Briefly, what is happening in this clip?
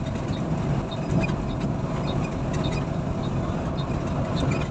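Engine and road noise inside an intercity coach's cabin as it drives at speed on a highway, with frequent light clicks and rattles throughout.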